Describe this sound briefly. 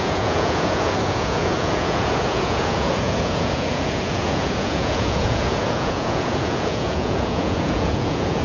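Whitewater cascade of Nymph Falls rushing over rock ledges: a steady, unbroken roar of falling water.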